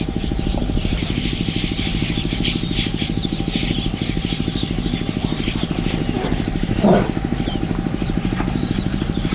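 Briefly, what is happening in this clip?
Small birds chirping and twittering over a steady low hum.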